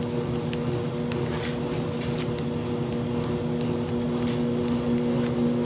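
Pen writing on a card: faint, irregular scratching strokes over a steady low hum.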